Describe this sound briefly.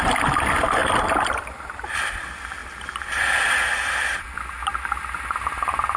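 A scuba diver's regulator underwater.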